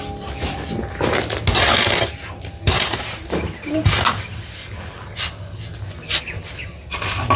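Steady high-pitched insect drone, with a scattering of short knocks and one longer scrape about one and a half seconds in.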